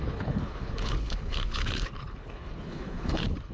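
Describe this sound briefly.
Riding a bicycle in city traffic: constant low wind rumble on the microphone with passing motor traffic.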